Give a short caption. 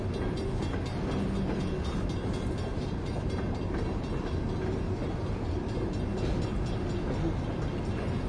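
Long coal train of hopper cars rolling past: a steady rumble and clatter of wheels on the rails.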